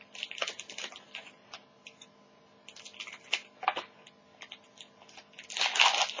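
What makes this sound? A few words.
foil wrapper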